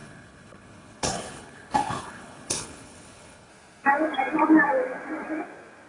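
Four faint, separate clicks in the first three seconds, then quiet mumbled speech from about four seconds in that stops shortly before the end.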